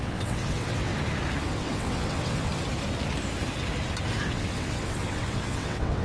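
Leafy greens sizzling as they stir-fry in a wok, with the metal spatula clicking against the pan twice.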